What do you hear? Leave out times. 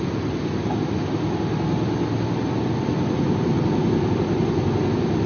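Samsung 6.2 kg top-loading automatic washing machine running a wash cycle: a steady low hum of the motor and the churning of water and clothes in the tub, with no abnormal noise.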